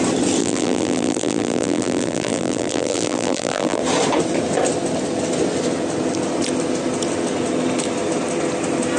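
A steady hum with a cluster of light clicks and clinks in the middle and a few single ticks later, from small things being handled on a workbench.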